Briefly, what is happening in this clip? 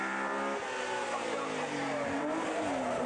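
A BMW 323i E21 hill-climb car's 2.3-litre straight-six racing engine, driven hard up a mountain road. Its pitch climbs under full acceleration and drops back again and again through the gear changes and between corners.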